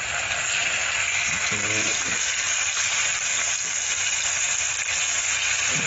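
Flour-dredged fish frying in hot oil in a cast-iron pan, a steady sizzle.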